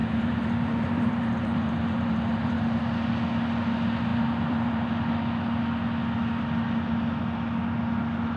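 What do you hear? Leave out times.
New Holland T9.450 tractor's diesel engine running steadily as it pulls a grain cart across a field.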